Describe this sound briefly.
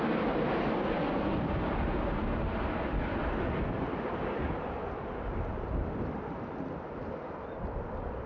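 Jet airliner engine noise: a twin-engine airliner climbing away after takeoff, a steady noise.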